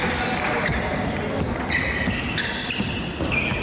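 Indoor basketball game on a hardwood court: the ball bouncing, short high sneaker squeaks, and players' voices, all echoing in a large gym.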